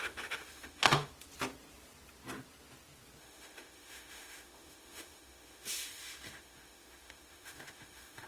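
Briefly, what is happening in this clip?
Clear plastic packaging being handled and pulled apart by hand: scattered sharp plastic clicks and taps with short rustles.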